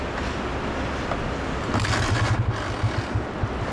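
A motor vehicle's low, steady rumble, with a sharp knock about two seconds in followed by uneven low thumping for a second or so.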